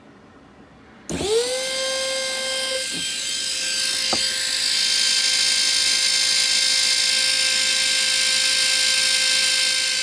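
Handheld electric rotary tool with a small cutting disc switching on about a second in, spinning up quickly to a steady high whine. It grows louder with a hiss as the disc is put to a rabbit's overgrown bottom incisors to trim them back.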